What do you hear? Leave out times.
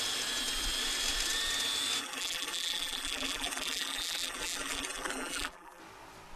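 DeWalt cordless drill boring through the steel panel of a wire welder with a dull bit.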